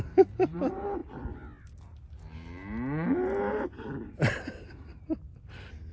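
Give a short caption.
Beef cattle mooing.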